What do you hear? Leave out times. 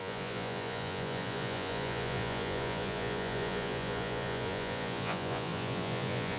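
Steady road and engine noise of a car driving, heard from inside the cabin.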